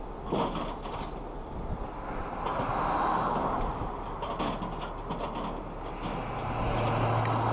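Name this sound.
tow truck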